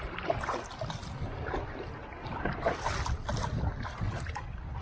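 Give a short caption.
Paddle strokes splashing and water lapping against the plastic hull of a Feel Free Nomad sit-on-top kayak, in irregular splashes, over a steady low wind rumble on the microphone.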